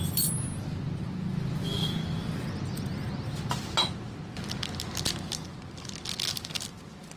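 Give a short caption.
Metal gearbox parts clinking as a washer, gear cluster and shaft are handled and set into an Ape auto-rickshaw gearbox casing.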